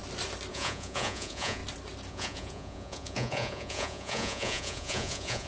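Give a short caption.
Chef's knife cutting through crisp fried shrimp toast on a wooden cutting board: several bursts of crunchy, crackling cuts as the crust breaks under the blade.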